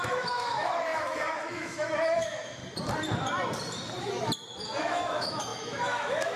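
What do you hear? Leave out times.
Basketball being dribbled and bounced on a gym floor during live play, with shouting voices from players and spectators echoing in a large gymnasium.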